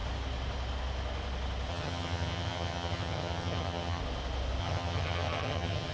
EC-1 pneumtic hammers 4
EC-1/Lodz